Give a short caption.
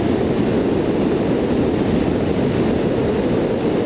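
Piper J3 Cub in cruise flight heard from outside the airframe: a steady engine and propeller drone buried in heavy wind rush on the microphone.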